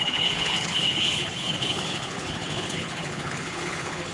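A steady mechanical hum with a thin high whine, the whine loudest in the first second and a half.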